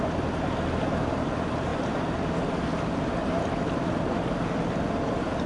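Steady engine rumble mixed with the wash of floodwater, with no sudden changes: vehicles moving through a flooded street.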